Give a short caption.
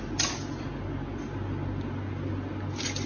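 Clam shells clinking and clattering lightly as fingers rummage through boiled, opened clams in a stainless steel colander.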